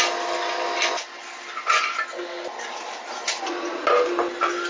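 Metal hand tools clinking, tapping and scraping against the rusty steel parts of an old Honda CG125 motorcycle as it is taken apart. The sound is a series of sharp clicks and knocks, with the loudest clatter about three-quarters of the way through, over a faint steady hum.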